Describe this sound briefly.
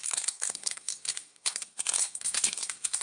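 Clear plastic wrapper of a dishwasher tablet being torn open and crinkled: a long run of crackling.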